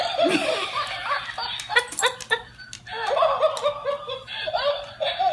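Motorized laughing plush toy letting out long runs of repeated chuckles through its small speaker while it rolls on the floor, with short clicks throughout.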